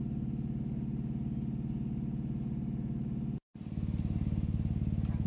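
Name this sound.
machinery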